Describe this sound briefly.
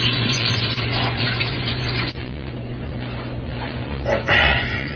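Water running from a tap into a sink while hands are washed under the stream.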